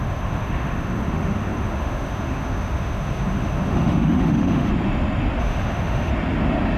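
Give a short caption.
Jet airliner engines rumbling steadily at a distance.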